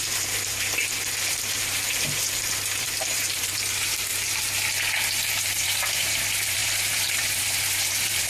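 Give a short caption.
Eggs and a pan of pyttipanna (diced potato, meat and onion hash) frying in oil.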